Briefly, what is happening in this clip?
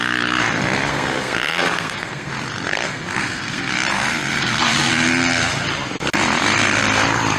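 Motocross bike engines revving up and dropping back again and again as the riders open and close the throttle, with several louder swells as bikes pass close.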